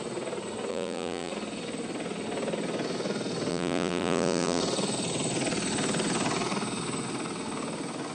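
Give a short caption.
Helicopter rotor and engine running continuously, rendered as virtual 3D sound that moves around and over the listener's head. It swells loudest.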